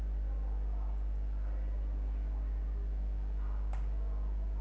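Steady low hum with several even overtones, with a single sharp click about four seconds in.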